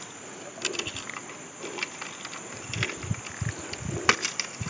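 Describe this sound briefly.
Insects shrilling in a steady high drone.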